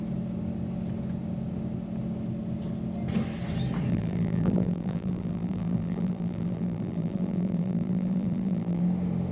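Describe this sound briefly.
Singapore MRT train heard from inside a car by the doors: steady motor hum and wheel noise as it slows into a station.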